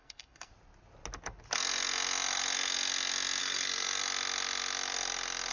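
A few light clicks of handling, then from about two seconds in an impact wrench with a Torx 50 socket runs loudly and steadily, hammering out a seat belt anchor bolt held with blue thread locker.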